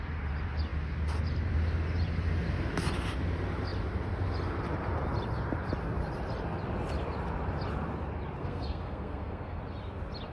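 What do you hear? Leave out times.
Outdoor street ambience: small birds chirping now and then over a steady low background rumble, with an occasional faint click.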